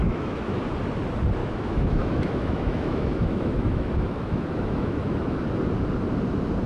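Rough surf churning and washing against the rocks below, with wind buffeting the microphone in low gusts.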